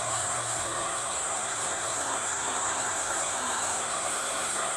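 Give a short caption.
Steady rushing hiss.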